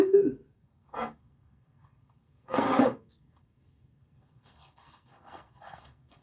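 Brief rubbing and scraping handling noises, the loudest a short scrape about three seconds in, with fainter scratching later.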